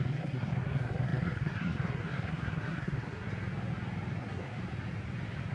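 Steady low hum of an engine running, even throughout.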